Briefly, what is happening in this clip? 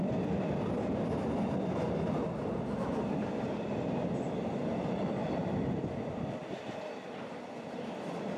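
Container freight train's wagons rolling past, a steady noise of steel wheels running on the rails.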